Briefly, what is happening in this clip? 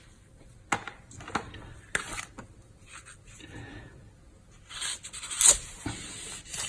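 Hoppe's BoreSnake being pulled through a Glock pistol barrel: rough rubbing and scraping of the cord in the bore, with several sharp clicks and knocks of handling.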